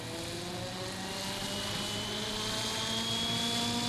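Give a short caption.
RC scale helicopter spooling up on the ground: a motor and rotor whine rising steadily in pitch and growing louder as the rotor gathers speed.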